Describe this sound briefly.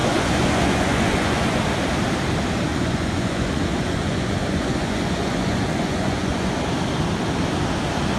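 Ocean surf breaking and washing up the sand in a steady rush that swells and eases slowly, with a low rumble of wind on the microphone.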